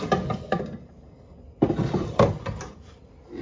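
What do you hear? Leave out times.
Metal baking sheet of freshly baked cookies clattering and scraping against a hard surface as it is handled and set down.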